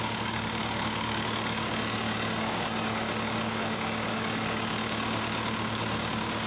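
Bobcat compact track loader's engine running steadily at idle, a constant even drone.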